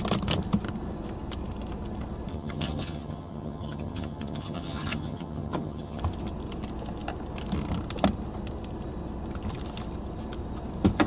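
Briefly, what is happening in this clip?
Steady low rumble of a vehicle's running noise.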